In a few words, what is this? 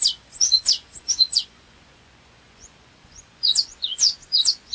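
saffron finch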